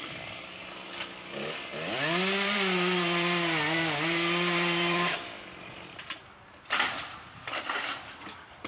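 Chainsaw revving up to full throttle about one and a half seconds in and cutting for about three seconds, its pitch dipping briefly under load, then the throttle is released suddenly. A few sharp knocks follow.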